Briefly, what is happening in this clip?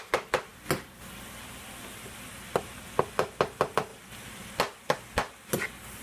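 Ground meat sizzling as it browns in a frying pan.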